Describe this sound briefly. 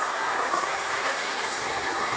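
Container and tank-container wagons of a long freight train rolling past close by: a loud, steady rolling noise of steel wheels on the rails.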